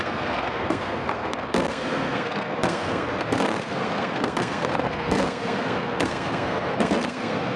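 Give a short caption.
Daytime fireworks barrage: a dense, unbroken run of firework bangs and crackling reports from shells bursting in the sky.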